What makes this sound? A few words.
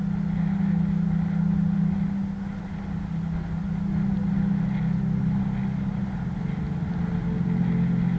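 bicycle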